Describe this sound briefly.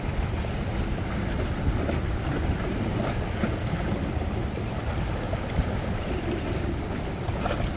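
Small waves washing onto a pebbly shore with a steady low wind rumble on the microphone, and many light, scratchy ticks.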